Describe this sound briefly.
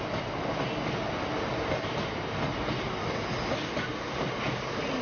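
Loaded aggregate box wagons of a heavy freight train rolling past at steady speed, their wheels clattering in a continuous run of clicks over the rail joints.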